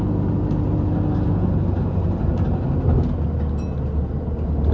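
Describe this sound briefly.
Interior of a London bus in motion: a steady low rumble of the bus running.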